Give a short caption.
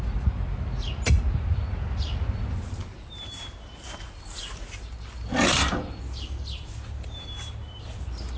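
Scattered sharp knocks and thuds from handling work.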